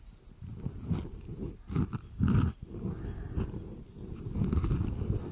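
Close-up ASMR rubbing and rustling against the ear of a binaural microphone, in irregular low swells with the strongest stroke about two seconds in.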